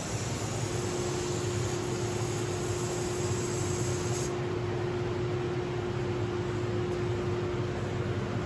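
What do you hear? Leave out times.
Steady rushing noise and hum of a 600 W CO2 laser cutter running while it cuts thick plywood die board.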